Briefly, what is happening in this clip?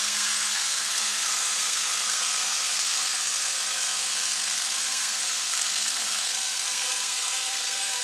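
Compressed air from a homemade air compressor built from an old refrigerator compressor, hissing steadily through the hose nozzle into an exercise ball as it inflates.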